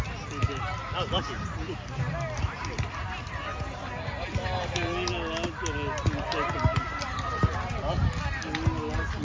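Voices of players and people around the field talking and calling, not close enough to make out, over a low rumble, with a few sharp knocks.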